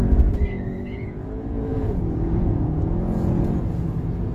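Stage 2 tuned Audi A3 engine under load, loudest in the first half-second, then easing off and settling into a steady running note with a slight drop in pitch about two seconds in.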